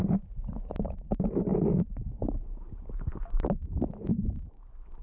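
River water sloshing and gurgling around a camera dipped at and below the surface, heard muffled and rumbling, with irregular knocks and splashes.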